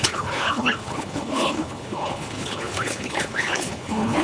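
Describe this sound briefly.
Muscovy ducks and a hen feeding on cucumber pieces: faint, short, soft bird calls mixed with irregular clicks of beaks pecking at the food.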